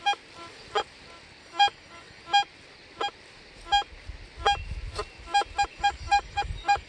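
White's MXT All Pro metal detector giving short repeated beeps as the coil is swept back and forth over a buried target, which its display reads as a button or buckle: a good signal.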